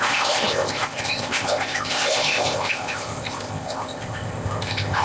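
Water splashing and trickling in a bathtub as a newborn's head is washed with a wet cloth, in irregular small splashes.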